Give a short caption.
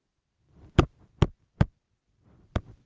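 About twenty sharp knocks and taps of hard objects at an irregular pace.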